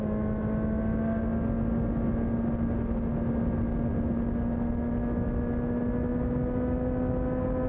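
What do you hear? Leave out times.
BMW S1000XR inline-four engine pulling hard with its pitch climbing.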